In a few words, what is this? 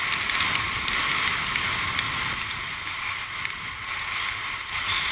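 wind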